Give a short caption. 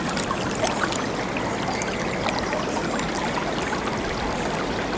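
Sea water splashing and lapping around a kayak as the paddle blades dip in, a steady wash with many small splashes and drips.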